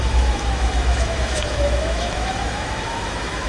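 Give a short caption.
A siren wailing.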